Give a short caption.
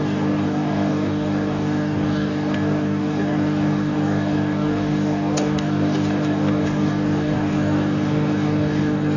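Steady machine hum made of several held low tones, with a few faint clicks over it.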